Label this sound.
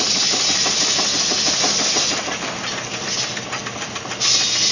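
steam engine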